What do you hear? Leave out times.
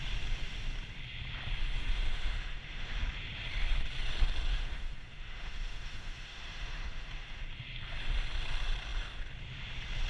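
Skis running fast over hard-packed groomed snow: a steady hiss and scrape from the edges that swells now and then through the turns, with wind buffeting the action camera's microphone.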